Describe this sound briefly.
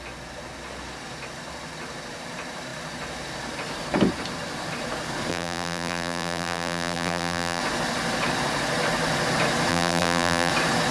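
A scratch-built horizontal Hero engine (aeolipile) running under steam, its spinning brass drum giving off a steady hiss of steam jets that grows gradually louder. It is running freely, which the owner puts down to oil working into the bearings.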